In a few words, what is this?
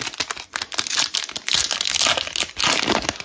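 foil wrapper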